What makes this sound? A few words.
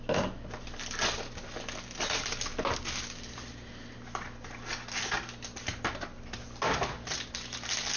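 card pack wrapper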